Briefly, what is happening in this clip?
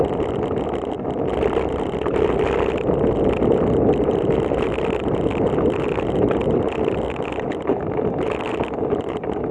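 Steady rolling noise of a bicycle ride on city pavement, picked up by a bike-mounted camera: tyre hum with the rattle of the bike and mount.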